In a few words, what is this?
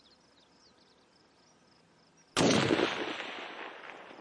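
rifle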